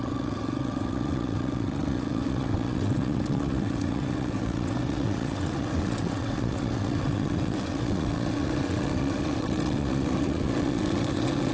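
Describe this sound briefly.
Yamaha XTZ 250 Lander motorcycle's single-cylinder engine running steadily while riding on a dirt road, its pitch drifting slightly up and down, with a rough rumble underneath.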